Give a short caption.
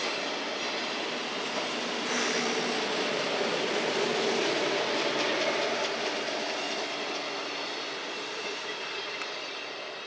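SBB Domino electric commuter train rolling past close by, its wheels running steadily over the rails.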